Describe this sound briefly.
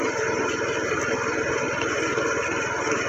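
Engine of a slow-moving vehicle running steadily, an even drone with no change in speed.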